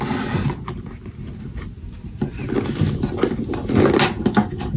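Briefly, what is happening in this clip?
Irregular rustling, clicking and light clinking as small items are packed into a leather crossbody handbag and pressed into place, with the metal zip and hardware rattling as the bag is closed and handled.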